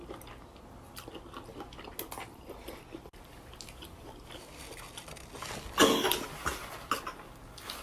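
Close-up mouth sounds of two people eating a spicy seafood boil: biting into corn on the cob, chewing and wet lip smacks, with scattered small clicks. A louder burst of mouth noise comes a little past five and a half seconds in.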